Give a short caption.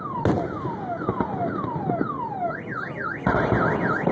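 Fireworks display: sharp bangs of shells bursting overhead, irregularly spaced.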